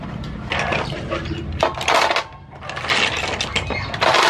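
Sea snail shells dropped by hand into an empty aluminium basin, clattering against the metal and each other. A sharp click comes about two seconds in, then several short bursts of rattling.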